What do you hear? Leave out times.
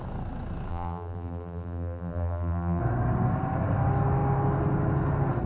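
Diesel engine and drivetrain of an East Lancs Omnidekka double-decker bus pulling away.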